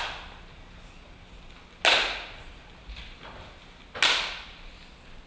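Three sharp hand claps, about two seconds apart, each ringing briefly in a large hall, with fainter taps in between.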